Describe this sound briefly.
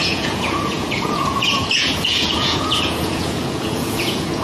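High-pitched animal chirps and squeaks coming in quick runs.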